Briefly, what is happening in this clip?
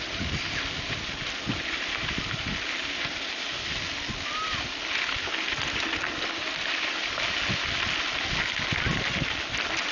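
Riding a mountain bike along a dirt and gravel road: a steady rush of wind and tyre noise, with frequent low bumps and knocks as the bike jolts over the rough surface.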